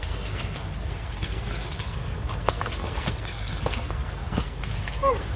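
Steady forest ambience with a few faint clicks, then, about four and a half seconds in, three or four short calls that slide down in pitch: a macaque's whimpering coos.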